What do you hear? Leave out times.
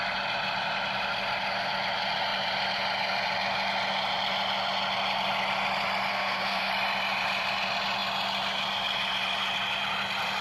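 Simulated diesel engine sound from the sound decoders of HO scale GE Evolution-series (GEVO) model locomotives running steadily and growing gradually louder as the locomotives come close, with a steady low hum underneath.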